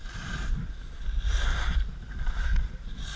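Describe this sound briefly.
Wind rumbling on an action camera's microphone while skiing downhill.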